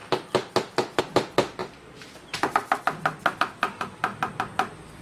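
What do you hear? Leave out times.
Leghorn rooster pecking with its beak.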